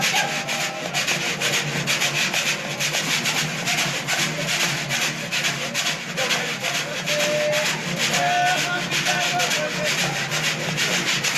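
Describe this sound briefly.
Cururu ensemble playing: a ganzá, a notched bamboo scraper, rasped in a fast, steady rhythm over strummed violas de cocho.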